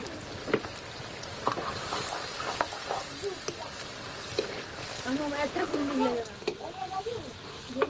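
Chicken pieces sizzling in hot oil in a large metal wok, stirred with a steel ladle that scrapes and clicks against the pan every second or so.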